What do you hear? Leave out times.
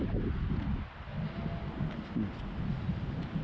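Wind buffeting a handheld camera's microphone in uneven gusts, a low rumble that swells and fades.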